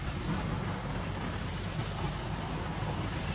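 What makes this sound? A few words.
insects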